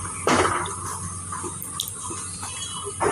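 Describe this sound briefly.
Samosas deep-frying in oil in a wok on a low flame: a faint, steady sizzle. Several short sharp clicks from a metal spoon knocking the wok as it turns them.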